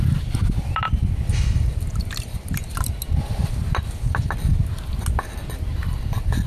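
Fingers scraping and gathering wet ground cumin paste off a stone grinding slab and pressing it into a clay bowl: uneven soft scraping and squishing with scattered small clicks.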